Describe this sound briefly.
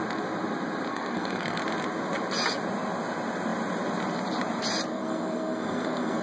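Universal Robots UR5 collaborative robot arm moving through an automated pick-and-place cycle, its joint motors giving a steady hum. Three brief high clicks sound over it, spread through the cycle.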